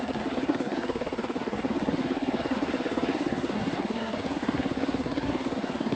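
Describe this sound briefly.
Helicopter hovering overhead during a rescue hoist, its rotor and engine noise loud and steady, with gusts buffeting the microphone.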